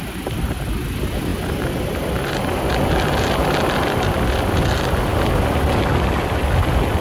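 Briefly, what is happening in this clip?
Wind rushing over the microphone of a camera held up through the open sunroof of a slowly moving car, over a low road rumble.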